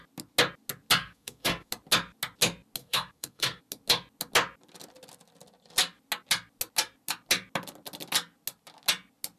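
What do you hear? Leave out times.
Small magnetic balls clicking sharply together as sticks and blocks of balls are snapped into place, many clicks in quick succession.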